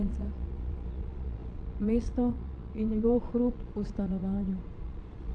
writing reading window, Karl Liebknecht Straße, Berlin, Germany - part 15